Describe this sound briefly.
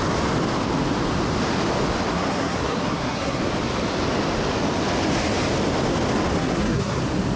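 Ocean surf breaking and washing in steadily, with wind on the microphone.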